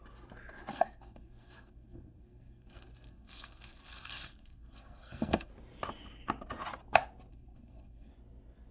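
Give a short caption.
Scattered knocks and clicks of black walnut dice-tower parts being handled and set down on a table.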